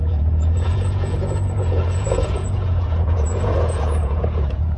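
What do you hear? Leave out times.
A pickup truck's engine runs with a steady low rumble as the truck creeps down a steep dirt slope.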